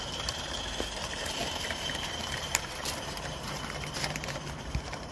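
Coal-fired Accucraft Ragleth live-steam garden-railway locomotive running with its train: a steady hiss of steam with scattered light clicks from the wheels on the track.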